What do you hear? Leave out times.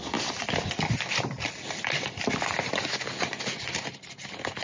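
Sheet of letter-size paper crinkling and rustling in the hands, with irregular sharp crackles as its pre-creased folds are crimped and squeezed flat.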